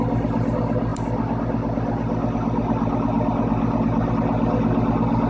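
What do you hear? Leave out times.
Steady low mechanical hum of a running motor.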